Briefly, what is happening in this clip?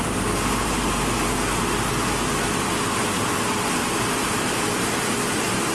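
CNC vertical milling machine cutting a chromoly steel crank arm under coolant spray: a steady wash of spindle and cutting noise with coolant hiss over a constant hum.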